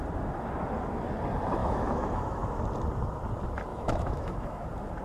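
Wind buffeting the microphone over the rumble of an electric scooter riding on pavement, with a couple of sharp clicks, like rattles over a bump, about three and a half seconds in.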